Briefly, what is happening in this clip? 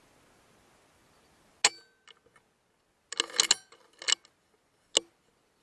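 FX M3 PCP air rifle shooting in quick succession.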